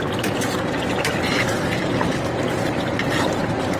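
Pot of pondu (cassava leaves) bubbling at a steady boil in a steel pot while a spoon stirs it, with a few sharp clicks.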